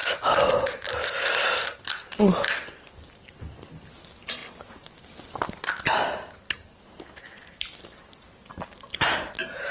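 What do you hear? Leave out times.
Crisp hollow panipuri shells crackling as they are poked open with the fingers, with chewing and mouth noises.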